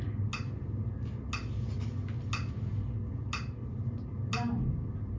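Metronome clicking steadily, six clicks about one second apart.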